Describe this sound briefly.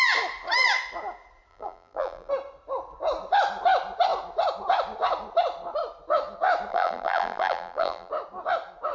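Chimpanzee calling.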